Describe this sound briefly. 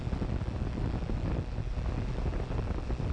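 Multirotor drone's motors and propellers humming steadily, with wind rushing over the aircraft.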